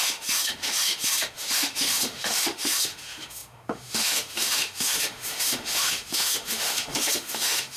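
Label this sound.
hand plane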